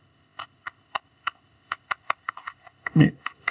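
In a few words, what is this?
computer mouse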